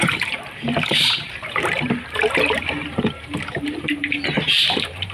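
Watery splashing and swishing as a hand stirs a bucket of liquid herbicide mix, with dark herbicide pouring in from a bottle. The sound comes in irregular sloshes, the loudest about a second in and near the end.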